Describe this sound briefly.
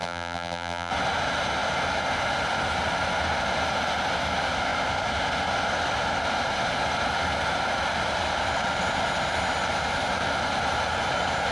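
The two Rolls-Royce Avon turbojets of an English Electric Lightning running steadily on the ground: a constant rushing jet noise with several steady high whining tones above it.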